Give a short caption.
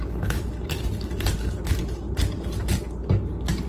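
Fillet knife cutting a mackerel down along its spine on a cutting board.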